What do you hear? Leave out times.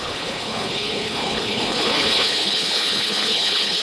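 Steady hiss of escaping steam from a standing BR Class 9F 2-10-0 steam locomotive.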